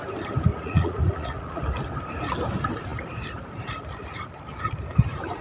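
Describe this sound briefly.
Small waves of seawater lapping and trickling among shallow shoreline rocks, with scattered faint clicks.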